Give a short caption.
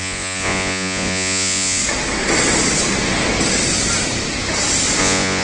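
Factory workshop machinery noise: a steady low hum under a rumbling, rattling mechanical noise that swells and fades.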